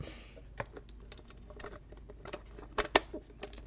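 A small pink toy suitcase being handled: a soft rustle near the start, scattered light taps and clicks, and a pair of sharp clicks about three seconds in as its metal clasp is snapped shut.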